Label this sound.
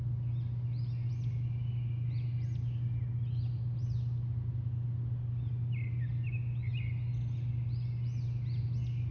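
bird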